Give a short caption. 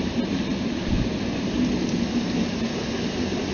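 Shallow cave stream running steadily over the rock floor.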